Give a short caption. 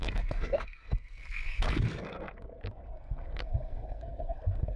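Sound heard underwater in a swimming pool: bubbles and rushing water come in several bursts as a swimmer moves and breathes out, over a steady hum, with low thuds throughout.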